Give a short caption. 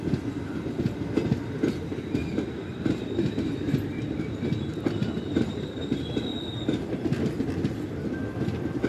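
Express train's passenger coaches rolling past on the track: a steady rumble with dense clattering of wheels over the rails.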